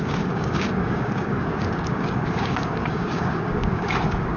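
Steady outdoor background noise, heaviest in the low range, with scattered small clicks and one sharper click nearly three seconds in.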